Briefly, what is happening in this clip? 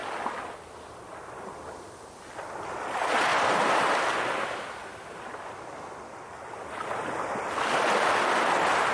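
Ocean surf: waves breaking and washing in.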